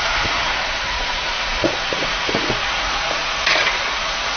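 Cubed ripe cucumber frying in a kadai on a gas stove: a steady sizzle with a few small clicks in the middle, and one short sharp clatter a little past halfway.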